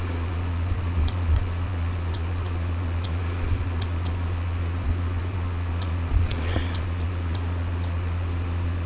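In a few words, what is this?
computer mouse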